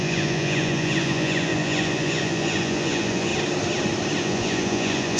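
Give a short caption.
Factory floor ambience: a steady machine hum under a fast repeating high chirp.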